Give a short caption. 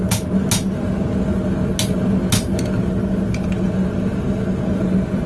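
Hand hammer blows on a red-hot ring of heavy-wall pipe held in tongs on a steel anvil.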